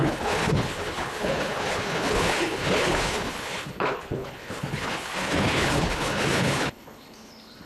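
Plastic packaging film from the flooring packs rustling and crinkling as it is pulled up and gathered, with a few soft knocks. It stops abruptly about six and a half seconds in, leaving a quiet background with faint bird chirps.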